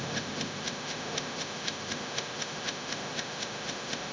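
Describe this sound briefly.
A Smiths mechanical pocket watch over 50 years old, running and ticking in a rapid, even rhythm from its balance wheel and escapement.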